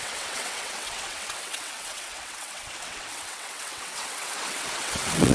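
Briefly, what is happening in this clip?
Small waves washing and lapping among boulders and sand at the water's edge, a steady hiss.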